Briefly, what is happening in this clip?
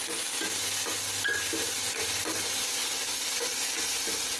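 Green black nightshade berries (manathakkali kai) sautéing with tomato and onion in oil in a stainless steel kadai, a steady sizzle, with a metal spoon scraping and clicking against the pan again and again as the mixture is stirred.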